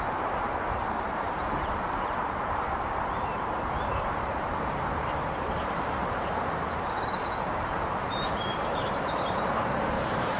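Steady outdoor background noise with faint bird chirps scattered through it; the noise grows a little louder near the end.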